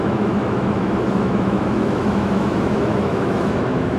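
Paint booth ventilation running: a steady rush of air with a low hum.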